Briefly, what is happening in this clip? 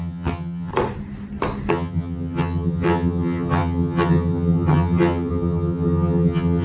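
Elevator car's floor button pressed over and over.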